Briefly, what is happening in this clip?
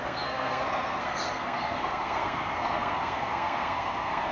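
Rattlesnake rattling its tail in a steady, unbroken buzz: a defensive warning.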